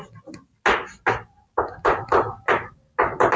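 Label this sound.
chalk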